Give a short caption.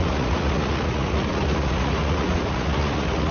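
Ares I five-segment solid rocket motor firing at full thrust on a horizontal static test stand: a steady, loud rush of noise, heaviest in the deep bass, with no let-up.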